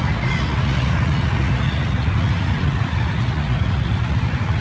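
Steady low rumble of a running motor vehicle engine, with a few faint high chirps near the start.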